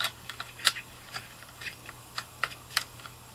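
Irregular sharp plastic clicks and taps as a Neewer CN-160 LED video light and its snap-in battery adapter plate are handled and fitted together, with a duller low thump near the end.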